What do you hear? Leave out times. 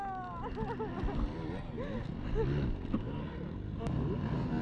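Several enduro dirt-bike engines revving hard and repeatedly, the pitch rising and falling as the riders gas and back off on a soaked, slippery mud climb.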